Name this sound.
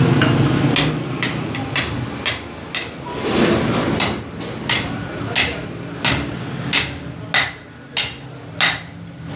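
hammer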